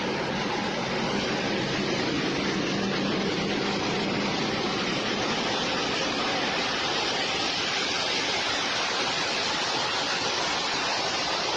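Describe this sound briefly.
Loud, steady noise of a military transport jet's turbofan engines running close by, mixed with wind buffeting the microphone.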